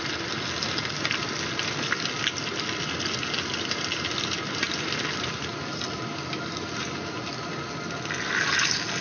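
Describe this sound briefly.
Beer-battered walleye deep-frying in a small pot of oil on a canister camp stove: a steady sizzle full of small crackles.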